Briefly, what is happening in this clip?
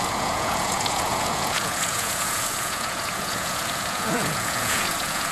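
Strips of pork belly sizzling steadily on a round black griddle pan over a portable gas burner.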